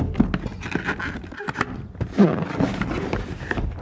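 Cardboard box being handled and its hinged lid opened: a few sharp knocks and clicks with papery scraping and rustling.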